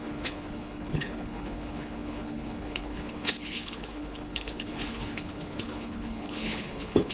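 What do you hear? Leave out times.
Stainless-steel rods and tubes of a washing machine rack clinking and knocking against each other as they are fitted together.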